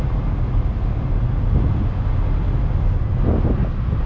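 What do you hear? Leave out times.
Steady low rumble of a sightseeing road train running through city streets, heard from aboard, with wind buffeting the microphone.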